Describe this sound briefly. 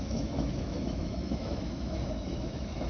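Historic Hansa-Waggonbau tram rolling slowly over depot track and points, a steady low rumble with scattered clicks from the wheels.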